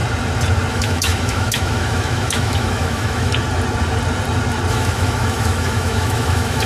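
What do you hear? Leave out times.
Sardine fish-paste balls deep-frying in a pot of hot oil with a steady bubbling sizzle, as more paste is spooned into the oil.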